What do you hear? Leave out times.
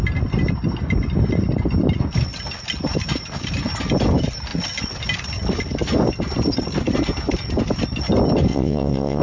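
Hooves of a pair of Clydesdale horses clip-clopping on a dirt road, mixed with the rumble and rattle of the stagecoach they pull. Louder stretches of rushing noise come and go.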